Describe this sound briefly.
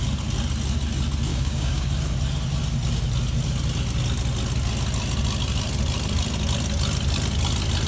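Rat rod truck's engine running steadily.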